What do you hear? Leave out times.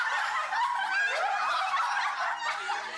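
Several people laughing loudly together in a mocking group laugh, with high sliding whoops among the laughs, over a faint steady electrical hum.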